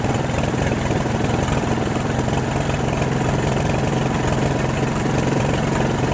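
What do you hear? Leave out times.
The engine of a pompong, a small wooden river motorboat, running steadily under way with a constant low drone.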